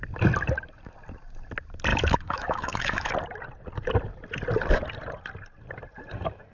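Water splashing and gurgling in irregular bursts, busiest and loudest from about one and a half to three and a half seconds in.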